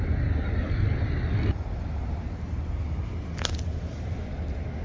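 Steady low rumble of idling vehicle engines, with one short high chirp about three and a half seconds in.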